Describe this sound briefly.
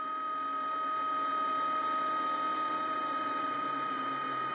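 Rostock Max delta 3D printer's stepper motors whining as the carriages drive the effector over the bed.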